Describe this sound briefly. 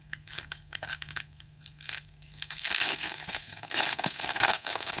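Foil Pokémon booster pack wrapper crinkling and tearing as it is opened by hand.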